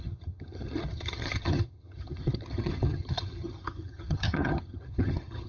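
Shipping packaging being torn and crumpled open by hand: irregular crinkling and rustling with sharper crunches, loudest a little under one and a half seconds in and again around four seconds in.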